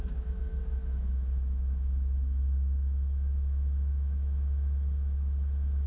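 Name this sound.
aircraft cockpit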